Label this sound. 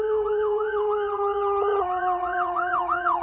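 dog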